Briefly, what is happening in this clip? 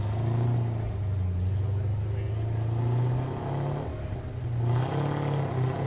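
Fuel-injected Datsun 240Z engine making a full-throttle pull on a chassis dynamometer. It revs up through three short gears, dropping at each shift.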